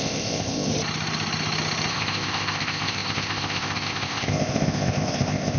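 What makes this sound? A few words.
threshing machine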